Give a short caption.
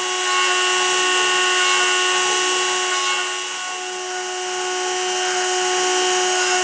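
A Dremel 300 rotary tool runs as the spindle of a homemade CNC router, engraving halftone dots into wood with a 45-degree engraving bit. It makes a steady high whine with several overtones.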